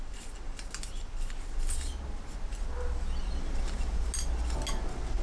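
Scattered light metallic clicks and ticks as a piston ring is worked by hand over the top of a piston into its groove, over a low rumble.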